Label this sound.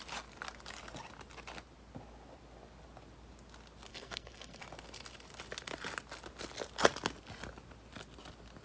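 foil wrapper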